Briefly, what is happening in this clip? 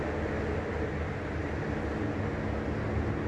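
Steady, loud whir of spray-booth ventilation fans moving air, a constant hum under an even rush of air.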